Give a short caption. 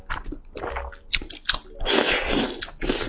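Close-miked eating sounds from a bowl of noodle soup: wet chewing and lip smacks.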